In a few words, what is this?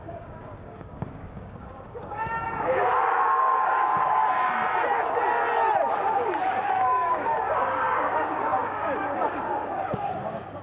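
shouting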